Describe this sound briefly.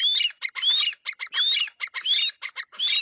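Grey francolin calling.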